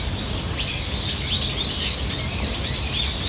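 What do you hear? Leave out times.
Many small birds chirping and twittering in dense, rapid, overlapping calls throughout, over a steady low background rumble.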